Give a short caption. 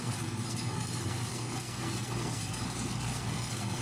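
Motor-driven grain mill (molino) running steadily while grinding a wet mix of pumpkin seeds, maize, tomato, green chile and onion into paste: a loud, even hum with a gritty grinding noise.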